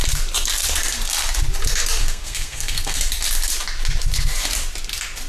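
Trading cards being handled: a run of quick clicks and rustles as cards are slid and flipped through, with a few dull bumps.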